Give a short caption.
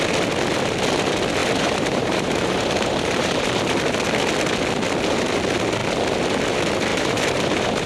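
Motorcycle cruising at steady speed: a constant rush of wind on the microphone mixed with engine and road noise, with no change in pitch or level.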